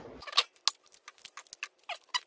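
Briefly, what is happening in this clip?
Dried turkey tail mushrooms being pulled and broken apart by hand.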